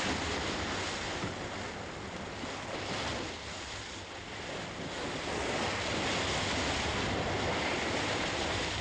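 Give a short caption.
Wind and sea rushing past a ship under way, loud and unsteady.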